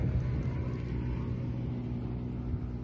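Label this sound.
vehicle engine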